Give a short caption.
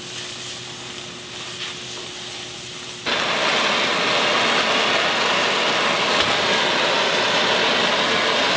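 Oxy-acetylene cutting torch hissing while cutting steel plate.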